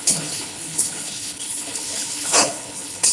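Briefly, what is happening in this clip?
Spiced chicken chaap gravy boiling and sizzling in a kadai, with several sharp knocks as fried chicken pieces go into the pan.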